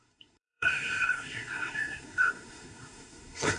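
A high-pitched, drawn-out wavering cry, like an animal's call, slowly falling in pitch over a microphone's hiss, starting about a second in; near the end a short burst of noise.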